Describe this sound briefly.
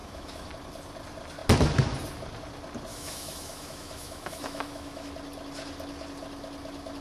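Aerial firework shells bursting overhead.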